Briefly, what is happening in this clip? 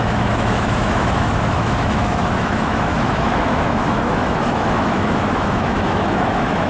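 Jet engines of a twin-engine widebody airliner at takeoff thrust: a steady, heavy roar through the takeoff roll and climb-out, slowly fading as the aircraft moves away.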